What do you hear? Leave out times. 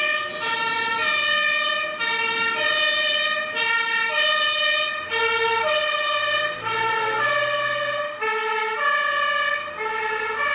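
Fire engine's two-tone siren (German Martinshorn) alternating between a high and a low note.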